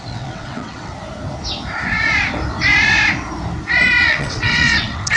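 A crow cawing, about five harsh caws in a quick series.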